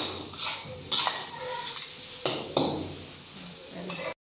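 Metal ladle and spatula scraping and clanking against a wok as a large batch of fried noodles is tossed, in irregular strokes; the sound cuts off abruptly near the end.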